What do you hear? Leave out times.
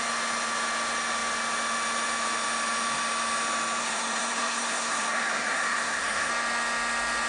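Electric heat gun running steadily on a low heat setting, its fan blowing hot air over heat-shrink tubing on a soldered wire joint.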